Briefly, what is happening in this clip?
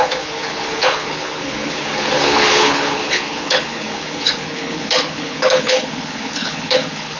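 Pine pallet-wood slats knocking and clacking as they are laid one by one onto a shelf frame's wooden rails.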